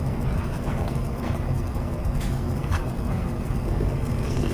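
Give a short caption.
Spoon dipping and stirring in broth in an instant ramen bowl: a few faint scrapes and small liquid sounds over a steady low room hum.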